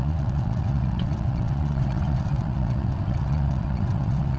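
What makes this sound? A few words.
jet engine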